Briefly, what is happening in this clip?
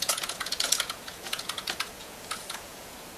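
Typing on a computer keyboard.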